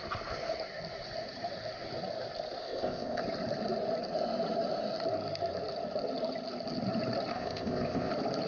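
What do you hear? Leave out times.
Underwater sound through a dive camera's housing: a steady muffled hum with the gurgling of scuba divers' exhaled bubbles, and a few sharp clicks.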